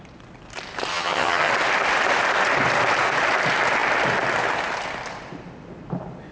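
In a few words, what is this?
audience applause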